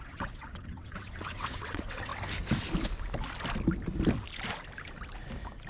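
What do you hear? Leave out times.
Tidal current rushing and lapping against the hull of a sit-on fishing kayak as the tide takes the bow-anchored line and swings the kayak round. Wind rumbles on the microphone, with occasional knocks.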